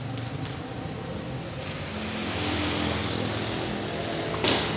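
A motor vehicle engine running steadily, growing louder about two seconds in, with a few faint clicks of a table tennis ball being played. A sharp, loud hit about four and a half seconds in.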